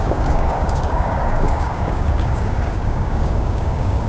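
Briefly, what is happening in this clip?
Small moped engine idling with a low, steady putter.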